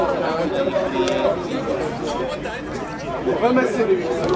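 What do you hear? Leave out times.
Several people talking at once: overlapping chatter with no single clear voice.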